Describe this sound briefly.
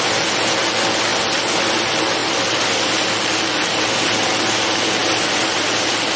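Storch STOL light aircraft's engine and propeller running steadily at high power through the take-off run and climb-out, with wind rushing over the wing-strut-mounted microphone.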